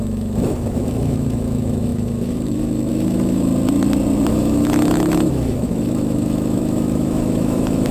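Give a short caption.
Kawasaki Vulcan 800's V-twin engine under way.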